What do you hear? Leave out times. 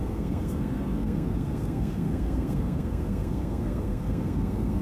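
Steady cabin noise inside a Boeing 757-200 on its landing approach: a low, even roar of the jet engines and the air rushing past the fuselage.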